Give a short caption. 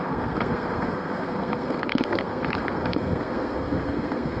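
Wind buffeting the camera's microphone while it moves along a street, with cars passing.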